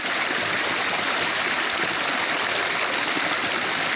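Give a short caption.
Shallow stream water flowing steadily over rocks.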